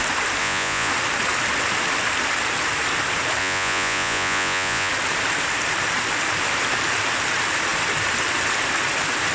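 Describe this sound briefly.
Shallow mountain river, the upper Noguera Pallaresa, running over a bed of stones: a steady, even rush of water, bright and hissy with little low rumble.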